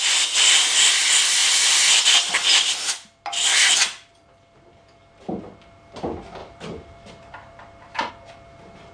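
Compressed-air blow gun blasting air into freshly solvent-cleaned tapped holes in an aluminium oil housing to dry them out: a loud hiss that breaks off briefly about two and a half seconds in, resumes, then stops about three and a half seconds in. After that come a few light knocks and clatters of tools being handled.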